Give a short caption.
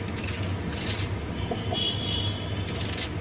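Kitchen knife peeling and slicing a potato on a plastic cutting board: scattered short clicks and scrapes as the blade meets the board.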